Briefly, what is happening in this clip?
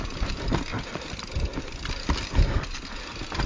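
Mountain bike riding down a steep dirt trail.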